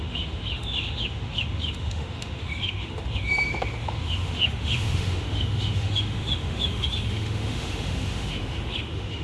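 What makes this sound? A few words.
duckling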